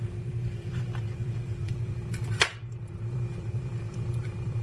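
A steady low hum under faint light taps of a frozen-meal tray being handled, with one sharp click about two and a half seconds in.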